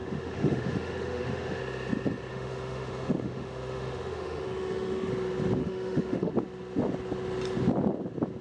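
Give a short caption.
Wind buffeting the microphone in irregular gusts over a steady mechanical hum made of several held tones, like a machine or engine running nearby.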